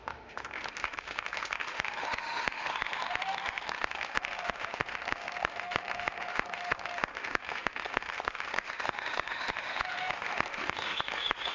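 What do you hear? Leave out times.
Audience applauding.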